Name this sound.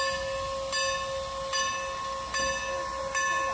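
steam locomotive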